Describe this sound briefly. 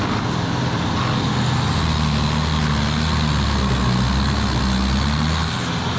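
Carlton SP8018 tracked stump grinder running hard as its cutter wheel grinds into an oak stump.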